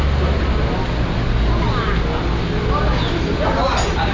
南興巷28弄, Nantun Dist., Taichung City - vendors peddling
walking in the Traditional Markets, traffic sound, vendors peddling, Binaural recordings, Sony PCM D100+ Soundman OKM II
Taichung City, Taiwan, 24 September 2017